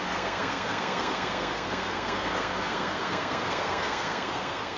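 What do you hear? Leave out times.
Freight train wagons rolling past, with high squealing tones from the wheels.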